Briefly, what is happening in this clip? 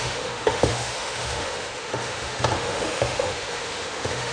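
Wooden spatula stirring chopped radish pods and peas in a nonstick pot.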